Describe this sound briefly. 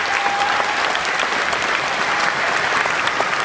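Audience applauding in a large gymnasium, breaking out suddenly and quickly building to a steady level.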